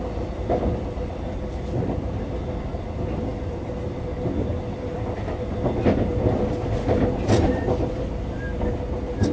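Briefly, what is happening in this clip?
Running noise inside a Taiwan Railway EMU400 electric commuter train car under way. A steady rumble and a steady hum run throughout.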